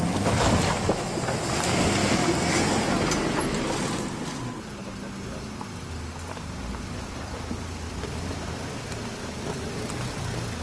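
Jeep SUV engines working under throttle as the vehicles crawl over rocks, the engine note rising and falling. The first half is louder and rougher with a hissing noise over it; from about halfway the sound settles to a steadier, lower engine hum.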